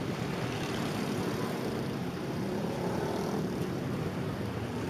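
Steady rumbling road noise from riding along a busy street: wind on the moving camera's microphone mixed with the sound of passing traffic.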